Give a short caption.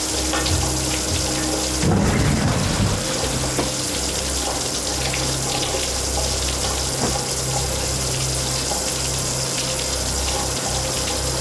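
Steady hiss of water running.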